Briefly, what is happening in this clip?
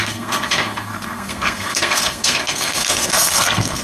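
Off-camera handling of a sheet of paper: rustling and sliding, with scattered light clicks and taps.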